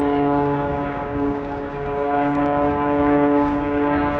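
Modified Pitts aerobatic biplane's piston engine and propeller droning steadily in a steep climb, the tone holding nearly even with a slight dip about two seconds in.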